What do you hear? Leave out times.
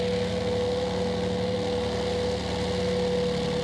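Loudspeaker driven hard with low-frequency tones, making a steady buzzing hum, with a cornflour-and-water slurry jumping on its cone.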